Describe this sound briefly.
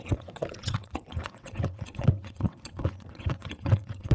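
Close-miked chewing of raw abalone slices: a steady run of wet, crunchy mouth sounds with short clicks, broken by two brief lulls.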